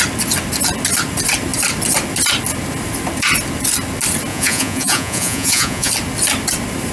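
A deck of tarot cards being shuffled by hand, overhand: a stream of light clicks, about two or three a second, as the cards are pulled off and dropped onto the deck.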